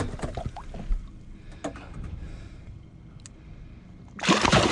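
Water slapping and dripping as a mangrove jack is held by the jaw in the water beside the boat, with small knocks early on and a loud splash about four and a half seconds in as the fish kicks.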